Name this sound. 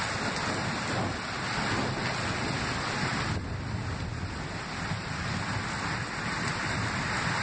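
rain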